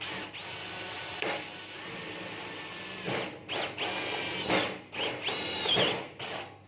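Cordless drill with a stepped cone bit boring through steel sheet, run in a few short trigger bursts and then longer runs of one to three seconds, the motor's whine shifting in pitch as the bit bites.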